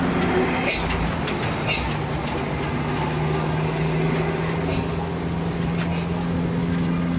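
An engine idling steadily, with indistinct voices and a few sharp clicks.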